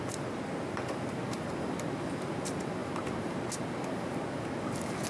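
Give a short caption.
Light clicks and scrapes as a pointed plastic tool pierces the foil seal over the wells of a test plate.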